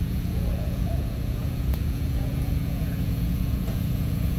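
A motor runs steadily with a low hum. Faint voices of people can be heard in the background.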